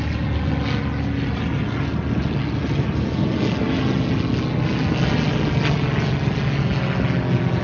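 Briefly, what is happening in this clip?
Several single-engine propeller aerobatic planes flying a display overhead, their piston engines and propellers running steadily. The pitch slides up and down as they pass and turn.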